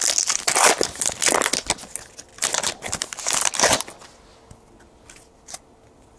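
A trading-card pack wrapper being torn open and crinkled by hand: a quick run of crackly rustles that stops about four seconds in.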